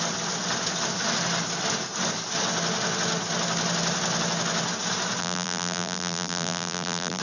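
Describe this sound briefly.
Steady, loud machinery noise with a constant low hum, dipping briefly a few times.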